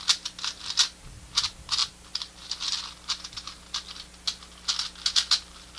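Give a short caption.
ShengShou 4x4 cube being turned fast: its plastic layers click and clack faintly in quick irregular runs.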